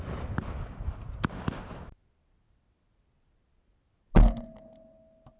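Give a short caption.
Shotgun fire: several shots go off over a steady rushing noise, which cuts off abruptly.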